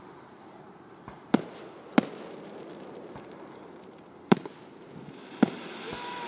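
Aerial fireworks shells bursting: four sharp bangs, two about half a second apart and two more about a second apart, with a few fainter pops between. A hiss rises under the last bangs, and a faint falling tone follows.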